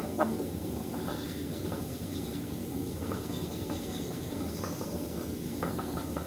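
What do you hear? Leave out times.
Pink marker rubbing on a whiteboard in many short, irregular strokes, colouring in a small block of a diagram.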